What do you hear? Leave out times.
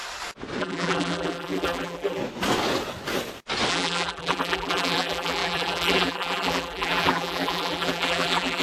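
Footsteps crunching through snow and a plastic sled scraping over the snow as it is pulled, a steady, dense noise.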